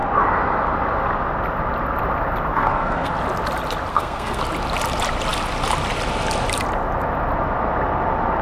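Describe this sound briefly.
Pool water sloshing and splashing close to a GoPro while someone swims, with a steady churning wash underneath.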